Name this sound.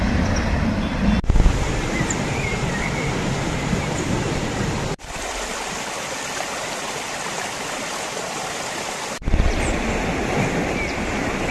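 river water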